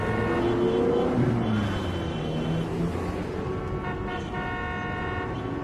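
Vehicle horns honking several times over steady street traffic noise, with a longer held honk near the end.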